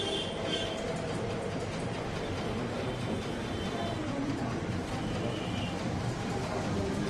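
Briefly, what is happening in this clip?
Steady, loud rumbling noise with the indistinct voices of several people underneath it.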